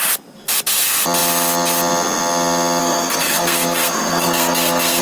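Airbrush spraying paint in short hissing bursts with brief pauses. From about one and a half seconds in, a steady hum joins the hiss.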